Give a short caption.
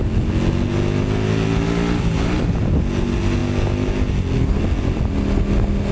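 Motorcycle engines running at low speed in a group, a steady low drone.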